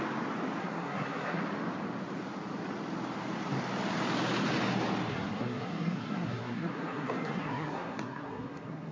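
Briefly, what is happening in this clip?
Passing road traffic.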